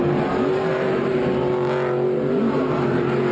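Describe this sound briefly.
NASCAR Pinty's Series stock cars' V8 engines running hard through a turn. Several cars overlap, their pitch rising and falling as each accelerates and passes.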